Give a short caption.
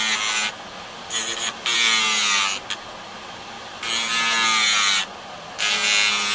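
Hard drive spindle motor spinning its platter as a makeshift grinder.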